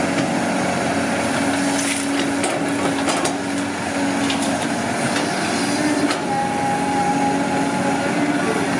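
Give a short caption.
Caterpillar 320D excavator's six-cylinder diesel engine running steadily under load, overlaid several times by clattering and crunching of soil and stones as the bucket digs and dumps into a dump truck's bed.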